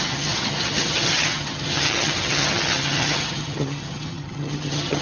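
White tissue-paper wrapping rustling and crinkling as it is torn open and pulled away from a cardboard box, in irregular crackly handfuls.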